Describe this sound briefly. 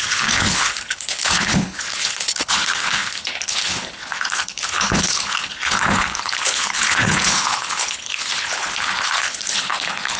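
Chopped plastic drinking-straw pieces and beads crunching and crinkling in a glass bowl as a plastic spatula stirs them into slime and shaving foam.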